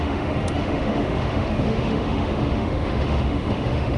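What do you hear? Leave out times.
Metro train rumbling through the station.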